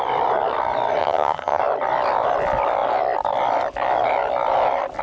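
Dense, loud chorus of many frogs calling together, the breeding chorus that follows heavy rain.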